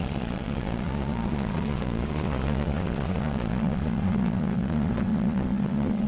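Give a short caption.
ATV (quad bike) engine running steadily as it drives along.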